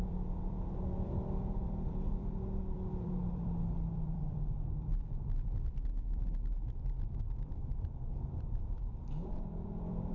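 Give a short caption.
Fiat Stilo Abarth's 2.4-litre five-cylinder engine under hard driving at speed.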